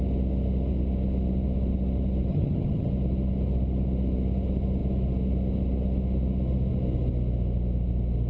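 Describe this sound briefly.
Cessna 152's four-cylinder Lycoming O-235 engine and propeller droning steadily in flight, heard inside the cabin.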